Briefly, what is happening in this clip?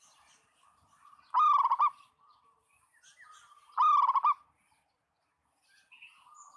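Zebra dove (perkutut) cooing.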